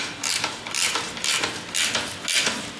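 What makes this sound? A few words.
ratchet wrench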